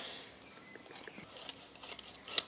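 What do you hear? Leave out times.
Small brass parts of a Weber 40DCOE carburettor being handled.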